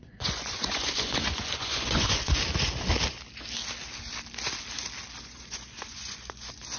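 Packaging handled by hand: bubble wrap and crinkle-cut paper shred rustling and crinkling around a bottle being pulled out of a box. It starts just under half a second in, is loudest over the next few seconds, then goes softer.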